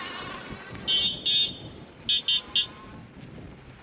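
Electric horn on an e-bike honked five times: two longer beeps, then three quick short ones, over steady riding and wind noise.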